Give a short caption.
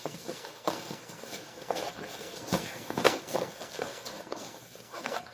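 Paper rustling and crinkling as a rolled diamond painting canvas in its printed wrapping is unrolled, turned over and smoothed flat by hand, with a few sharper crackles.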